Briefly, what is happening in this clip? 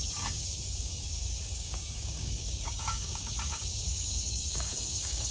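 Steady high-pitched insect chorus that slowly swells and eases.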